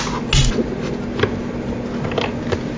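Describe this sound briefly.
Scattered light clicks and taps of a screwdriver and hands on a plastic car side-mirror housing as its Phillips screws are backed out.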